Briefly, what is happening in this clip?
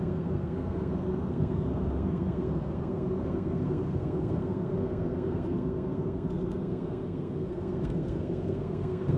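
Steady low rumble of a car driving in city traffic, engine and tyre noise heard from inside the cabin.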